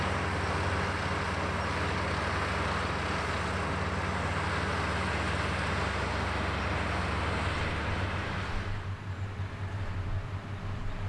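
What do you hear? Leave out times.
Fendt Favorit 926 Vario tractors' diesel engines running steadily under load as they pull ROC belt rakes through hay, a constant drone mixed with the hiss of the pickup machinery.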